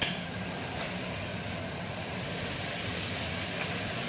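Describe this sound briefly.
Shredded cabbage and bean sprouts sizzling on a hot steel teppanyaki griddle, with metal spatulas scraping and clacking against the plate at irregular moments over a steady low hum.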